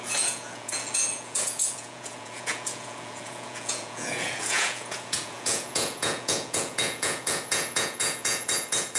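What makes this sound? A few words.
hammer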